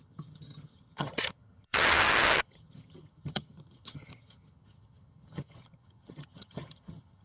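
Crackling and crunching of footsteps and handling in dry leaf litter and twigs, in short scattered bursts. About two seconds in, a sudden loud, even burst of noise lasts under a second and cuts off abruptly; it is the loudest thing here.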